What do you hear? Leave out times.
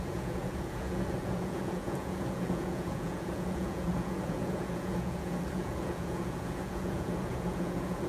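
Steady hiss of rain in a thunderstorm.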